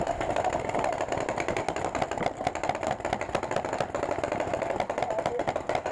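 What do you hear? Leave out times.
Rapid paintball fire.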